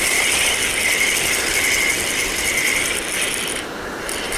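Spinning reel being cranked while a hooked carp pulls on the line: a mechanical gear noise that swells in a steady rhythm about twice a second, then stops a little over three seconds in.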